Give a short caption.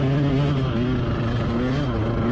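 Dirt bike engine heard from the rider's on-board camera, revving up and down over and over as the bike accelerates and eases off along the motocross track.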